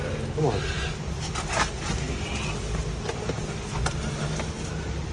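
A climber moving on the rock: a few brief taps and scuffs of hands and shoes on the holds, and a short vocal sound of effort about half a second in, over a low steady outdoor background.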